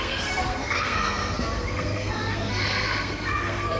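A group of young children playing and calling out at once, their high voices overlapping without any clear words, over a steady low hum.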